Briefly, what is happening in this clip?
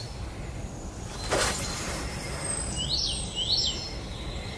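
Small woodland birds chirping and calling on and off over a steady low background rumble.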